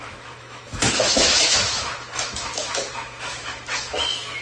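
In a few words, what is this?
dog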